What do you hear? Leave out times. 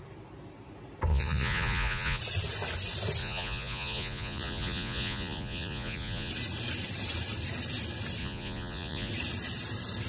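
Kitchen tap running onto diced beef in a stainless steel sink as the meat is rinsed by hand.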